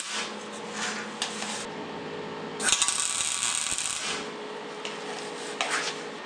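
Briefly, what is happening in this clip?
Arc welding on steel tube.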